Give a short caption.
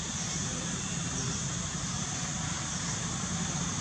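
Steady outdoor background: a low, even rumble under a constant high insect drone.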